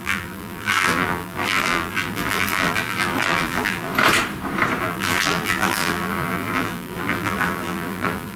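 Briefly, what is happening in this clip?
A cat batting the ball around a Catit Senses Super Roller Circuit, a plastic track toy: irregular clicks, knocks and rattles of the ball and paws against the plastic.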